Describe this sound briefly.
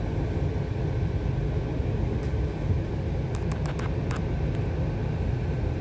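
Steady low rumble inside a double-decker bus standing in traffic, with a faint steady hum above it and a few faint ticks.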